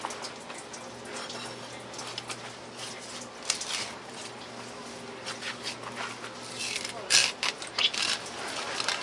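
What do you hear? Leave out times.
Shop kitchen sounds: water running from a tap.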